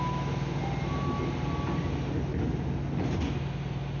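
Tokyu 3000 series train car standing at a station with a steady low hum from its onboard equipment. A few short beeps sound in the first two seconds, then the sliding doors shut with two knocks about two and a half and three and a half seconds in.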